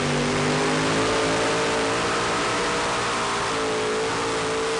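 Four outboard boat engines ganged together by gearboxes on a super modified pulling tractor, running flat out under load as it drags the sled. The note holds steady with a slight rise in pitch about three and a half seconds in.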